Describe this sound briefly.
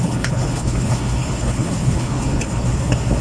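Chicken gizzards simmering and sizzling in adobo sauce in a frying pan, stirred with a wooden spatula that knocks lightly against the pan a few times. A steady low hum runs underneath.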